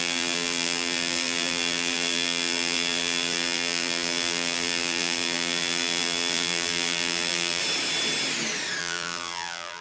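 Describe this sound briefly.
Countertop blender running on a thick load of raw cashews, canned tomatoes and spices, blending it into a dip.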